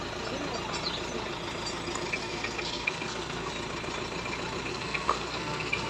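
A motor engine idling steadily, with a few faint distant voices.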